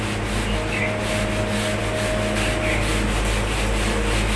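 A whiteboard eraser rubbing across the board in quick, repeated back-and-forth strokes, wiping off marker writing.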